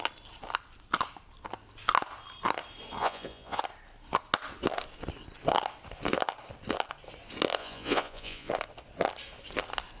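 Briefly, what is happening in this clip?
Close-miked biting and chewing of a white slate bar (pressed clay slate).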